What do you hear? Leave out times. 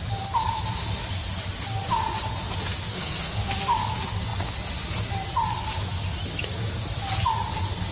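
Forest insects keep up a steady high drone.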